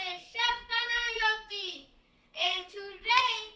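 A child's high voice singing in drawn-out, gliding phrases, with a short break about halfway through.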